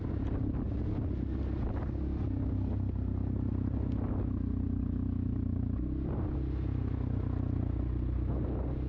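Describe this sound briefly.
CFMoto 600 ATV engine running under load on a dirt trail, its pitch shifting up and down several times as the throttle changes, with short knocks and rattles now and then.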